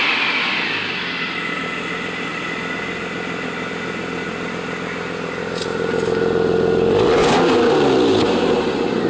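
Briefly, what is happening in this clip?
Stock exhaust of a BMW E36 M3's S52 straight-six, recorded at the twin tailpipes.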